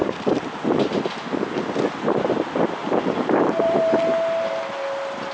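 LMS Stanier 8F 2-8-0 steam locomotive No. 48151 working slowly, its exhaust beats coming unevenly at about three or four a second. A steady high note starts about three and a half seconds in and drops to a lower steady note about a second later.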